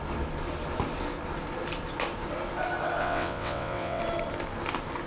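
Close-up eating sounds: fingers gathering rice on the plate, then a handful of rice and fried chicken taken into the mouth and chewed, with a few small sharp clicks scattered through.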